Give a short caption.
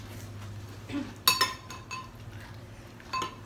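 Spoons and chopsticks clinking against ceramic soup bowls while eating noodle soup: a handful of sharp clinks with a short ring.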